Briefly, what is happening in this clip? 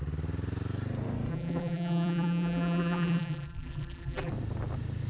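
Sport motorcycle engine pulling away.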